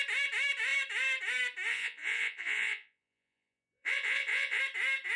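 Acrylic big-bore mallard duck call blown in long runs of loud, rapid quacks, about three or four a second, each quack dropping in pitch and each run tapering off in loudness. It is a hail-call sequence meant to reach ducks flying high. A second run starts after a pause of about a second.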